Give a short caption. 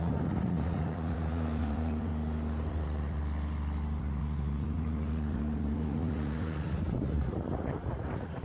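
Heavy diesel truck engine running under load.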